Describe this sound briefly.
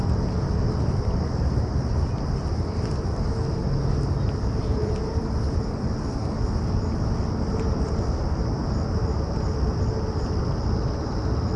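Insects trilling steadily in one high, even tone over a low rumble.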